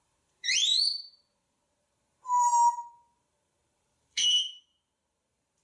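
African grey parrot whistling three separate calls: a rising whistle about half a second in, a steady beep-like tone near the middle, and a short high chirp near the end.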